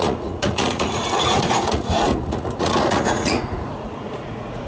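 Metal baking tray being slid into an oven and onto its metal rack: a run of clattering knocks and scrapes that stops about three and a half seconds in.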